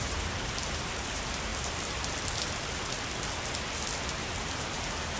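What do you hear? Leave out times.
Steady rain falling, an even hiss with many separate drop hits ticking through it.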